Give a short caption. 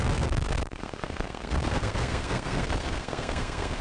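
Loud, continuous rough crackling noise with a few short dips and, at times, a faint low hum beneath it.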